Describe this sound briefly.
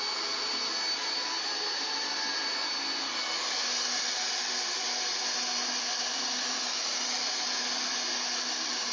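Handheld hair dryer running steadily, blowing air onto wet paint on a canvas, with a thin high whine over the rush of air.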